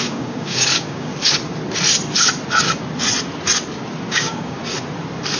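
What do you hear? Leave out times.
Cleaning work on a small-engine carburetor.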